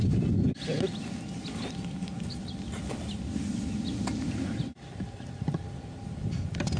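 Outdoor ambience: faint, short bird chirps over a low background rumble, with one sharp knock about a second in. The sound drops out briefly twice.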